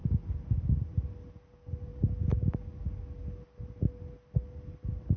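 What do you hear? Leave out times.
Airbus A320 cabin noise during the descent.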